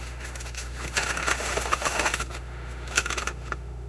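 Plastic-and-foil MRE flameless ration heater pouch crinkling and rustling as it is handled, in irregular bursts for a second or so, then a few light clicks.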